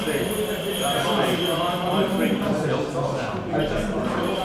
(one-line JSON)
{"title": "Poznan, Wilda district, Spot galery - after meeting", "date": "2015-09-11 19:37:00", "description": "people talking after a meeting in a specious room in Spot. in one of the groups Chris Watson is explaining how a high frequency detector works. (sony d50)", "latitude": "52.39", "longitude": "16.92", "altitude": "60", "timezone": "Europe/Warsaw"}